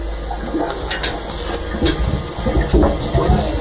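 A kitten's paws knocking and scraping on the hard surface of an empty bathtub as it gets up and moves about, a handful of separate light knocks from about a second in.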